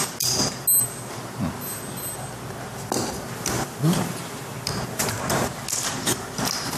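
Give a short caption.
Scattered light clicks and knocks of handling and movement around a podium in a meeting room.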